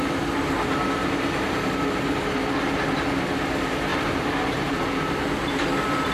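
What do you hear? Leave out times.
Caterpillar 330D L excavator's diesel engine running steadily under load while it works.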